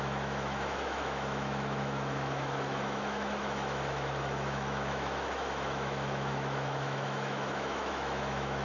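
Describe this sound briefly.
Lockheed C-130 Hercules's four turboprop engines running steadily.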